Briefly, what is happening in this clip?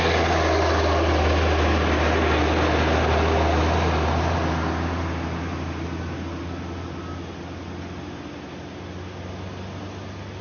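Diesel engine of a large Hino truck passing close by.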